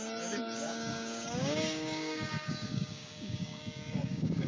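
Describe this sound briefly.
Small RC flying wing's electric motor and propeller whining, rising in pitch as the throttle is opened.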